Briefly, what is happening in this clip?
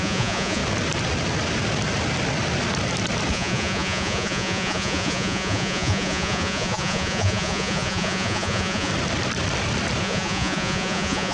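Steady rushing of a river in flood, water released from the dam gates churning through whitewater rapids at a low bridge.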